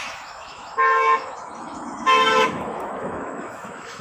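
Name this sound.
vehicle horn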